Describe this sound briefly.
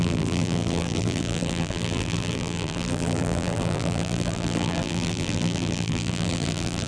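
20 hp Billy Goat truck-loader leaf vacuum running steadily, its engine hum under the rush of air drawn into the intake hose. Short rattles and clatters come through as dry leaves are sucked up the nozzle.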